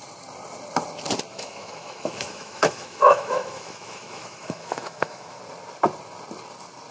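A few scattered light knocks and clicks, about eight in all, the loudest a sharp knock just past three seconds in.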